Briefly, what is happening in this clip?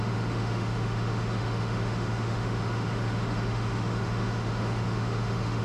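John Deere tractor engine running at a steady speed, driving a Penta vertical-auger feed mixer wagon, with a strong low hum.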